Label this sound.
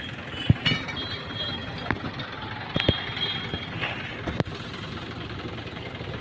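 hammer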